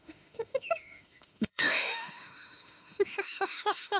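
Rubber squeaky dog toy squeaking as a corgi grabs and chews it. There is a loud sudden squeal about two seconds in, then a quick run of short, same-pitched squeaks, several a second, near the end.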